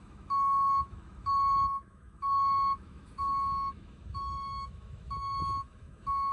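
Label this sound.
backup alarm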